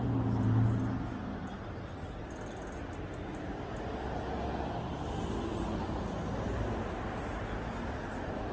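Street traffic: a nearby motor vehicle's engine hums steadily and fades out about one and a half seconds in, leaving a steady wash of road traffic noise.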